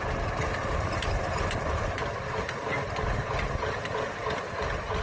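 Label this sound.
tractor engine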